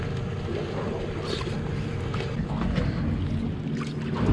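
Boat motor running steadily at low speed in gear, a constant hum, with a low thump near the end.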